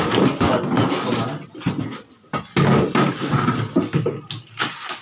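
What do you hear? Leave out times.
Cardboard rustling and hollow plastic knocks as a plastic backpack sprayer tank is lifted out of its box and its hose is pulled out.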